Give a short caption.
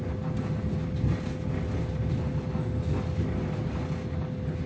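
Running noise of a moving passenger train: a steady low rumble of the wheels on the rails.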